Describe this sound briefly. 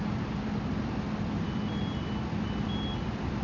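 A heavy engine running steadily with a constant low hum and no change in speed.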